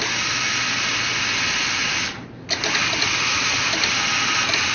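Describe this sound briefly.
Three electric linear actuators of a 3-RPS parallel platform driven by joystick.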